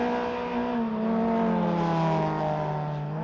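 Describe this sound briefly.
Rallycross car engine running hard through a bend.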